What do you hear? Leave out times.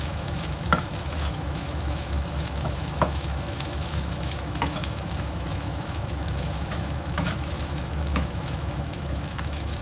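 Rice sizzling and frying in a nonstick pan while a wooden spatula stirs and scrapes it, with occasional sharp clicks of the spatula against the pan.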